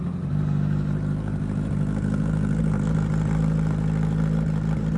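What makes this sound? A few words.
motorcycle engine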